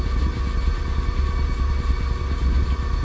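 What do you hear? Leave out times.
A steady low mechanical hum and rumble with a few constant tones, unchanging throughout.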